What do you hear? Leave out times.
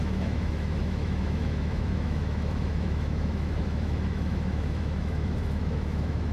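Interior sound of a JR East KiHa 40 series diesel railcar, its diesel engine running with a steady low hum.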